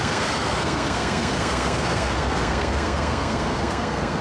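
New York City Subway 7 train leaving along the elevated steel structure overhead: a steady, even rumble.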